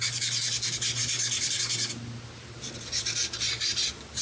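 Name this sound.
marker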